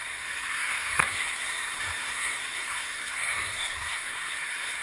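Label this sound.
water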